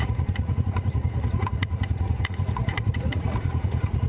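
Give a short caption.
Polaris RZR XP 900 side-by-side's twin-cylinder engine running steadily under way, with frequent rattles and knocks as the machine jolts over a rocky dirt trail.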